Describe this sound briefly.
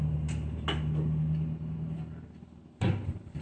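Kitchen clatter.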